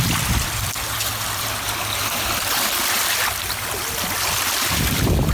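Small waves washing over the stones of a rocky shoreline, strongest about halfway through, with a steady low hum underneath. Wind buffets the microphone just after the start and more loudly about four and a half seconds in.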